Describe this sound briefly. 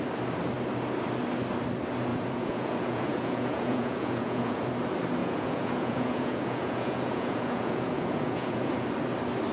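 TRA EMU800 series electric multiple unit standing at the platform, its onboard equipment humming steadily.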